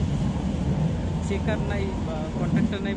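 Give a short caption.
Loud, steady low rumble of a train moving through the station.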